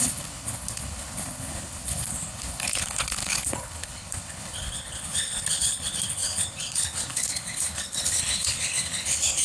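Small metal clicks and rattles from a restored Miller Falls hand drill being handled as a twist bit is set in its knurled chuck, with one sharp click about three and a half seconds in.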